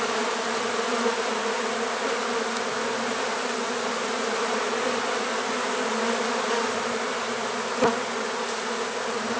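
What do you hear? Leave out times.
Loud, steady buzzing hum of a honey bee colony, a swarm freshly put into a hive box and milling over the frames.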